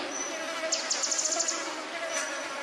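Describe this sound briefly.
Forest insects.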